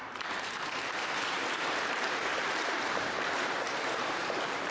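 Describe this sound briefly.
Crowd applause.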